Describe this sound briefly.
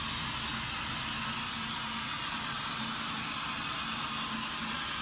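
Engine-driven oil-free air compressor on a cement tanker running steadily, a low hum under a strong hiss of air, pressurising the tank to blow the cement out.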